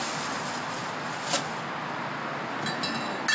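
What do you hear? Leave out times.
Glass drink bottles knocking and clinking as they are loaded into a small refrigerator: a couple of light knocks.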